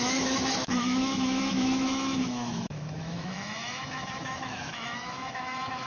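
Honda K20 inline-four engine revving, its note climbing and then held steady and high. About two and a half seconds in, a cut drops it to a lower note that climbs again as the car passes.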